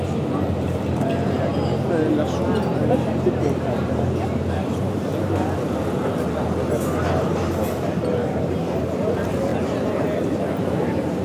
On the main square of Maastricht, people drinking coffee, tea and beer on the bar terraces.
Maastricht, Netherlands